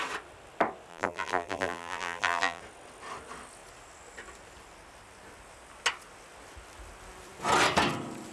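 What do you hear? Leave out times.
Metal spit rods clanking, knocking and scraping against a steel barrel smoker as skewered whole chickens are fitted into it. The knocks come irregularly.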